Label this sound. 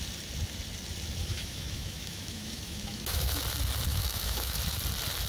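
sizzling meat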